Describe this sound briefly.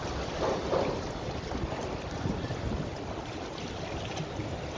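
Choppy river water lapping and splashing, with a soft rush of wind noise.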